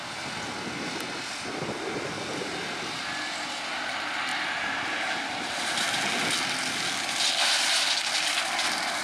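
John Deere 6930's six-cylinder diesel running under load while the McConnel PA65T hedge cutter's spinning flail head cuts into tree branches, a steady machine drone overlaid with the hiss of shredding wood and leaves. The cutting noise grows harsher and louder in the second half, loudest near the end.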